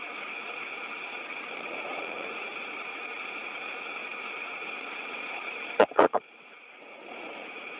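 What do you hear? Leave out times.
Steady hiss of an open air-to-ground radio channel, with a few soft swells.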